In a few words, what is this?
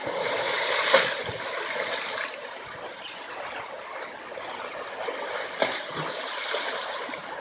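water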